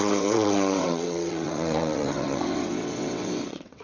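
A person blowing a long raspberry, lips buzzing loudly for nearly four seconds, the buzz sinking slightly in pitch and fading a little before stopping just before the end.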